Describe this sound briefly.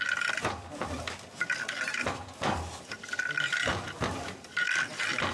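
Wooden hand loom clacking as a weaver works it with her foot and hands.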